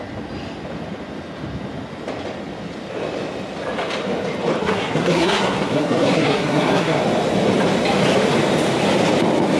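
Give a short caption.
London Underground 1972 Stock Bakerloo line train approaching and running past over pointwork: wheels knocking sharply and repeatedly over the rail joints and crossings, over a low drone that slowly falls in pitch as the train slows.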